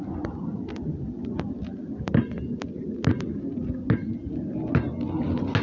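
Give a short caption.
A basketball dribbled on a concrete pad.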